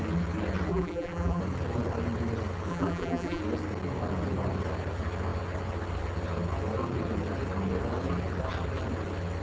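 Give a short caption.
Steady low hum with a noisy hiss over it, unchanging throughout.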